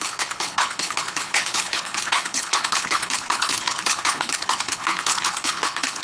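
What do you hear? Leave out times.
A multi-pump .177 BB gun being pumped over and over to build air pressure.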